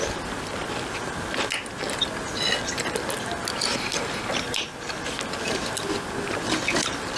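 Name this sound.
chewing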